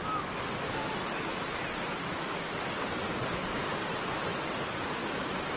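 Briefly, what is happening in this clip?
Water rushing steadily through a beaver dam just breached by a Tannerite blast.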